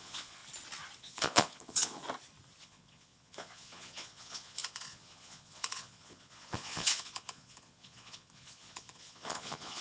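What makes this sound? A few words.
handling noise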